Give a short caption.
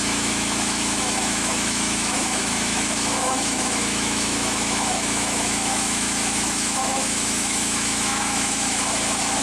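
Small gasoline engine of a pressure washer running steadily at constant speed while its wand jets water into the dirt of a trench.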